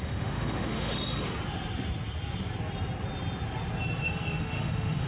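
Steady low rumble of street traffic, with the soft sizzle of a momo roll deep-frying in hot oil in a kadai.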